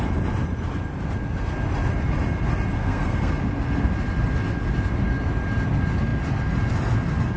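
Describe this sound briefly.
Autorack freight cars rolling slowly past on the rails: a steady low rumble of wheels on track, with a faint, steady high-pitched squeal running through it.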